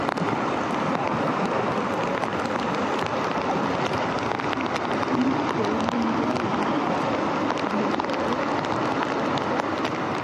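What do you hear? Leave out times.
Steady rush of a fast-flowing creek in spate, mixed with rain pattering, possibly on umbrellas.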